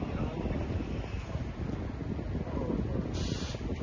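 Large coach bus engine idling with a steady low rumble, voices murmuring over it, and a short burst of air hiss from the bus about three seconds in.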